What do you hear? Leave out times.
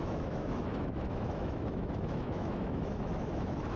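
Wind blowing across the microphone, a loud, steady rumble that never lets up.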